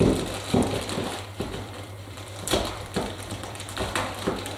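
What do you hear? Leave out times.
A plastic bag crinkling and small model overhead-line masts clicking against each other as they are sorted through by hand.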